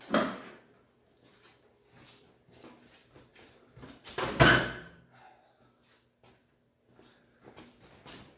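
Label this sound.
equipment handling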